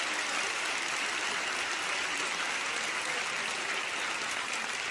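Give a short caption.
Theatre audience and stage cast applauding, a dense, even clapping that holds steady.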